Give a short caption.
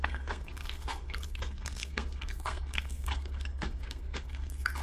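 Close-miked biting and chewing of a crunchy crocanche choux pastry with a crisp sugared crust: irregular crisp crunches throughout.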